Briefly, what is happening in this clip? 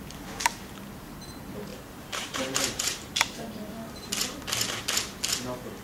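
Camera shutters clicking, in quick runs of three or four shots with single clicks between.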